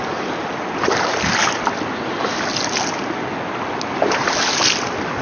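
Steady wind and shallow-surf noise on a tidal beach. Three short bursts of splashing in the shallow water come about one, two and a half, and four and a half seconds in.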